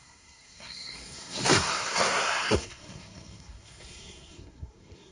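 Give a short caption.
Brushless electric RC truck speeding across grass.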